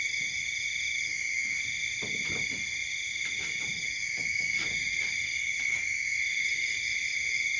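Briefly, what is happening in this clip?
Steady night-time chorus of crickets and other insects, ringing continuously at several high pitches.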